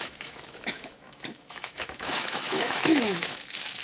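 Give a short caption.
Plastic crinkling and rustling as a hand rummages in a plastic poly mailer bag and pulls out an item wrapped in clear plastic.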